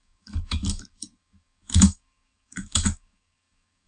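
Typing on a computer keyboard: three short runs of key clicks with pauses between them.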